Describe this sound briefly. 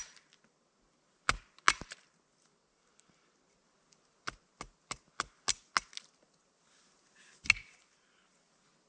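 A hatchet chopping wood into kindling.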